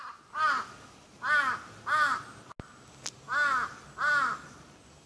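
A crow cawing: a faint call at the start, then five loud caws, one alone and then two pairs, each caw rising and falling in pitch.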